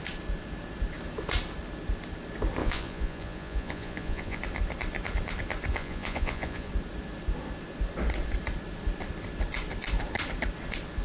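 Wooden toothpick scraping and flicking inside a Nokia 8 phone's USB-C charging port to pick out packed fluff: a run of small irregular clicks and ticks, thickest in the middle and again near the end.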